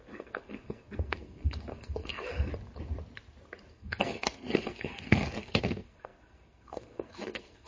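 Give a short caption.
A person chewing a mouthful of Chester's Flamin' Hot Fries, crunchy corn-and-potato snack sticks.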